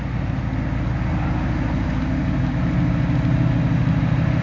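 2012 Audi R8 Spyder's 4.2-litre V8 running at low revs as the car rolls slowly forward, a steady low engine note that grows a little louder as it comes closer.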